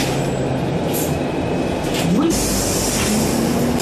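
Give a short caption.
Alexander Dennis Enviro200 MMC single-deck bus heard from inside the cabin while driving: steady engine and road rumble.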